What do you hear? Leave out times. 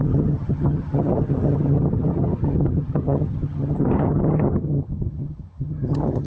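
Wind buffeting the microphone in gusts.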